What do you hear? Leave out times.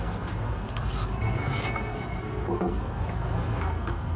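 Wooden spoon stirring diced onions in a frying pan, with scraping and a few short knocks against the pan.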